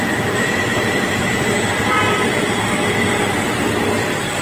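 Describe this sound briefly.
Blown-film extrusion line running: a steady mechanical rumble, with faint steady whines that come and go over it.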